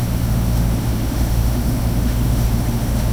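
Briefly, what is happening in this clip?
Motor cruiser's engine running steadily under way, a low even drone.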